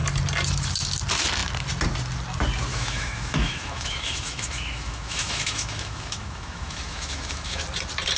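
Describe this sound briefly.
Ratchet wrench clicking in quick runs as a nut on an air-cooled VW engine case is backed off.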